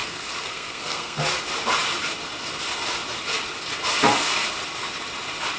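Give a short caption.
Food frying in oil in a glass-lidded pan on a gas stove.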